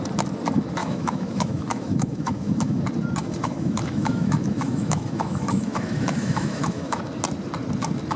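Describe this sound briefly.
Shod hooves of a Thoroughbred horse clip-clopping on pavement at a steady walk, with an even rhythm of sharp hoofbeats.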